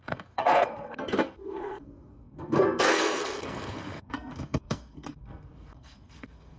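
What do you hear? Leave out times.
Dry dog kibble poured from a bag into a metal canister.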